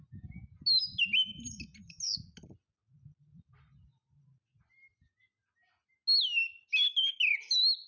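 Chestnut-capped thrush (anis kembang) singing: two short, loud phrases of quick whistled notes sliding up and down, the first about a second in and the second near the end.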